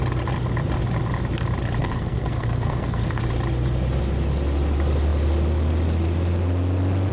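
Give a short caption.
A Cessna 206's six-cylinder piston engine and propeller, heard from inside the cabin.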